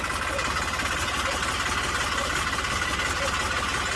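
A vehicle's engine running at low speed, with a steady, fast, even pulsing beat.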